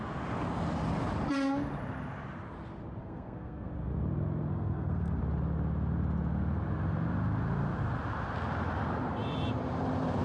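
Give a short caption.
Road traffic passing.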